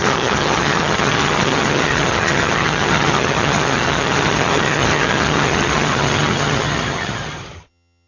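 Steady rushing outdoor noise like wind or running water, with a few faint short chirps. It fades out about six and a half seconds in and then goes silent.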